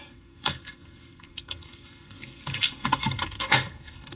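Plastic case of a Minuteman Entrust ETR 700 uninterruptible power supply being handled as its cover is fitted back on: a single click about half a second in, then a quick run of plastic clicks and knocks near the end, the sharpest just before it ends.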